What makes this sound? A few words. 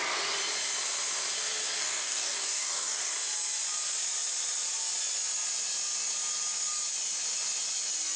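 track saw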